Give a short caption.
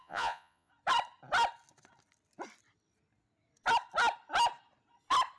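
Dog barking at a street cat: loud, sharp, short barks in quick runs of two or three, about twenty in all, with a couple of brief pauses.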